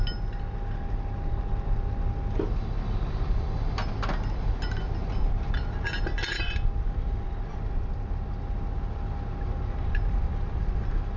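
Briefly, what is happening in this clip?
Scattered metallic clinks and knocks from a quayside crane's hook and chain and a steel trolley as a swordfish is lowered onto the trolley.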